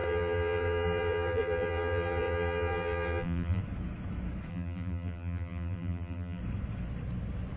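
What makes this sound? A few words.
car horn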